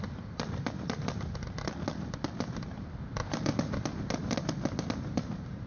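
Aerial fireworks bursting: a string of sharp bangs over a continuous low rumble, growing into a dense rapid barrage a little past the middle.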